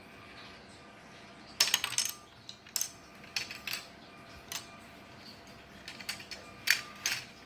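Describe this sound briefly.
LEGO colour-sorting robot at work: its plastic gears and beak mechanism click and rattle in several bursts as it moves and drops LEGO bricks into the sorting bins.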